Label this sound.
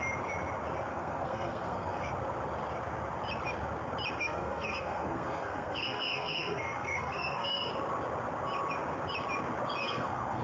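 songbird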